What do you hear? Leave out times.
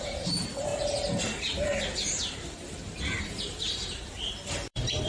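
Common tailorbird chirping: a rapid, steady run of high, sharp notes over a low background rumble.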